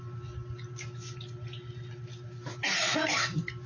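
A single loud cough close to the microphone about three seconds in, over a steady low hum.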